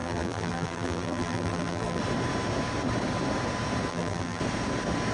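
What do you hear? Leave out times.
Blue Line subway train standing at an underground platform with its air-conditioning and auxiliary equipment running in a steady whir, with a faint steady high tone.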